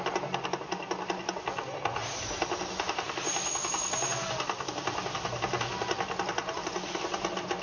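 The Mirage volcano attraction erupting: a rushing hiss of its water jets and gas flame bursts comes in about one and a half seconds in and holds. A fast, dense rattling rhythm runs under it throughout.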